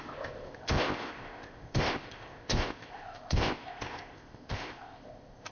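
A string of rifle shots on a shooting range, single shots about a second apart. Five loud ones come in the first four seconds, then a few fainter ones follow.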